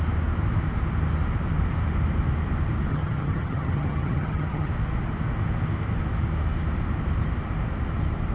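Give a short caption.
Steady rumble of nearby road traffic and vehicles.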